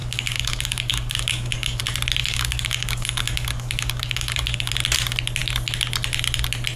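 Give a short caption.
Continuous typing on a Singa Kohaku mechanical keyboard fitted with lubed and filmed Gateron FC switches on a carbon fiber plate: a rapid, unbroken stream of bright, clacky keystrokes that pauses briefly a couple of times. A steady low hum runs underneath.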